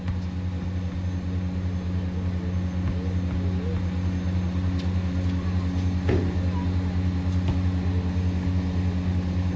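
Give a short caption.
Steady low hum of an idling engine, with a few sharp knocks from a basketball bouncing on the concrete driveway.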